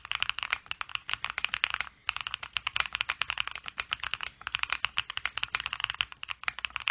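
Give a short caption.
Steady fast typing on a Findawhale Myth-68 mechanical keyboard fitted with lubed JWK Jade Rabbit linear switches, which have a polycarbonate top housing and a nylon bottom housing. The key strokes come as a dense stream of clacks.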